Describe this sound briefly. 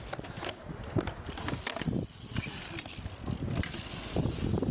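BMX bike tyres rolling on concrete bowl walls, with a run of sharp knocks and clicks from the bike.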